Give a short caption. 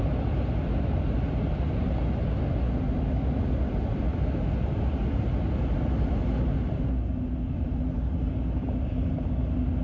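Sanyo Shinkansen bullet train running at speed, heard from inside the passenger car: a steady rumble and rush of running noise.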